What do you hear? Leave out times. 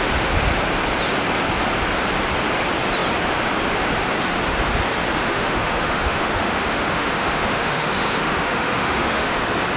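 Steady rushing outdoor noise with low rumbles of wind on the microphone, and four faint, short, high descending chirps spread through it.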